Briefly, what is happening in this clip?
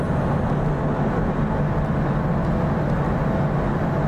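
Ship's machinery running with a loud, steady drone and a constant low hum, heard on the aft mooring deck during an undocking.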